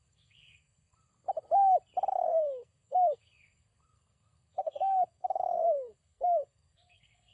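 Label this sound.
spotted dove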